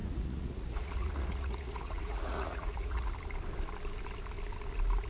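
Wind buffeting the microphone: a low, uneven rumble, with fainter scratchy rustling from about a second in.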